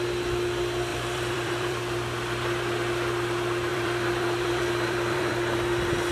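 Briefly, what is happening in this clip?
Pool pump's electric motor running with a steady hum and a rushing whir.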